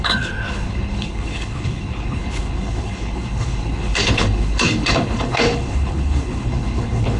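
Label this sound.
portafilter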